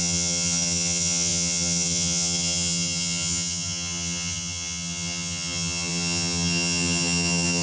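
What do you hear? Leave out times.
Small DC motor pump running steadily, circulating water through tubing, with a low hum.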